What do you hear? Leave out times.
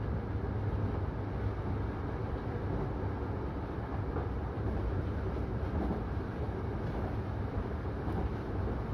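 Hankyu electric commuter train running along the line, heard from inside the front car: a steady rumble of wheels on rail mixed with motor noise.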